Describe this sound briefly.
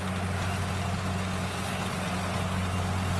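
Kubota DC70 rice combine harvester running under load as it cuts and threshes rice: a steady diesel engine hum mixed with the noise of the threshing drum.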